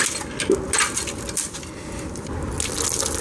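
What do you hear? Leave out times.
Metal parts of a Honda J-series V6 being handled during its teardown: scattered clanks, knocks and clicks as the cylinder head is lifted off and the engine is turned on its stand, over a steady rushing noise.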